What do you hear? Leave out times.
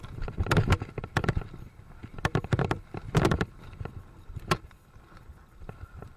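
Mountain bike rattling and clattering over a rough dirt trail, with wind rumbling on the microphone.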